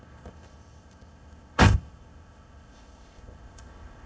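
A car door shutting: one heavy, short thump a little under two seconds in, over a steady low hum.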